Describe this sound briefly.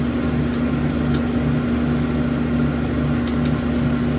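Steady low machine hum, like a fan or appliance running, with a lower tone that wavers on and off and a few faint ticks.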